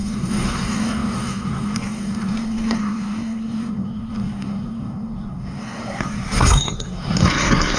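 A faint steady hum, then a sharp knock about six and a half seconds in, followed by a second of rustling and clattering: gear being handled aboard a fishing kayak.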